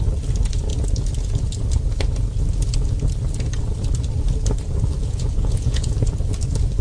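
Wood fire crackling: scattered pops and snaps over a steady low rumble of flames.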